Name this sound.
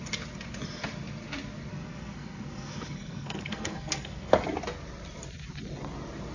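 plastic bag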